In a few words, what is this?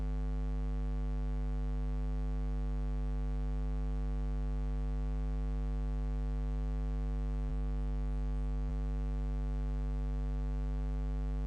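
mains hum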